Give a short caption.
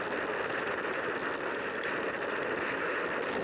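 Steady wind and engine noise from a motor scooter riding in street traffic.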